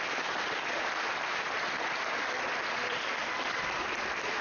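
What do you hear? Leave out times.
Audience applauding, breaking out suddenly and holding steady and loud.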